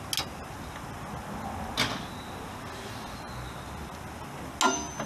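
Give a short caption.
Ratchet torque wrench on the crankshaft pulley bolt clicking as the bolt is tightened. A few sharp metallic clicks come early.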